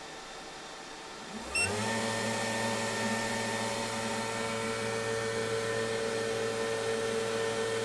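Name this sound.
bilge fan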